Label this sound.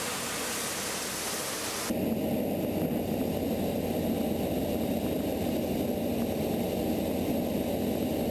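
water cannon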